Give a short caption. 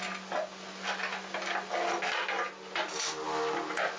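Metal pipe clamps being loosened and taken off a glued-up wooden panel: repeated clanks, clicks and knocks of the clamp jaws and pipes against the workbench, over a steady low hum.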